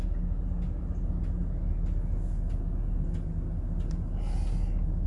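GMC Savana cargo van idling, a steady low hum heard from inside the cabin, with a few faint ticks and a short hiss about four and a half seconds in.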